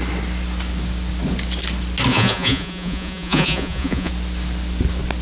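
A steady low electrical hum with a few knocks and rustles over it. The loudest comes about two seconds in, another about a second later, and a sharp click near the end.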